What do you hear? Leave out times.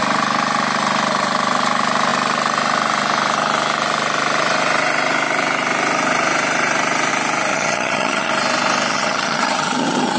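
Kirloskar 8 hp diesel power weeder running steadily under load, its rotary tines tilling the soil. The tone shifts a few times.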